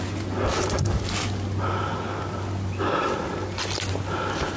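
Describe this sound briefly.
Footsteps on a dirt-and-stone forest trail: irregular sharp scuffs and crunches of a walker climbing, with the hiker's breathing between them.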